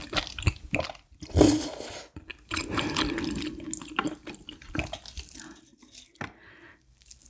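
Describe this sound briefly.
Close-miked slurping and chewing of thick udon noodles in a creamy spicy sauce: an irregular string of short, wet mouth sounds.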